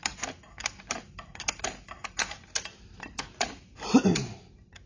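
Open-end wrench turning a loosened fuel line nut on a Detroit DD15 injector line: a string of sharp, irregular metal clicks, about three or four a second, as the wrench is swung and reset on the nut.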